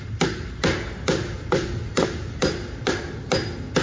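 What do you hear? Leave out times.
Steady hammering on a wooden fence post while woven wire fencing is fastened to it.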